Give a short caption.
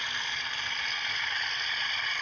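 Model diesel locomotive running along the layout's track: a steady whir and rattle of its motor and wheels on the rails.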